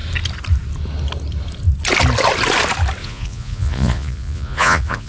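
Canal water splashing and sloshing as hands and bodies work in it while groping in a burrow for fish. A longer splash comes about two seconds in, and a short sharp one near the end.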